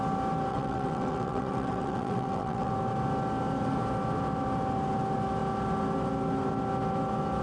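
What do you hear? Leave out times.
The docked ferry MV Queen of Cumberland's machinery running steadily: a constant low drone with several steady tones on top, one mid-pitched whine standing out.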